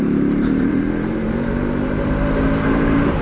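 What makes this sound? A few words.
motorcycle engine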